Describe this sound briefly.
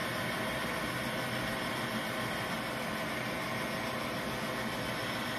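Old electric hot-air gun, the kind used to thaw refrigeration coils, running steadily: its fan motor hums with a few steady tones over a rush of blown air.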